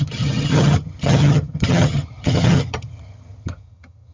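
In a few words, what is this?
trim removal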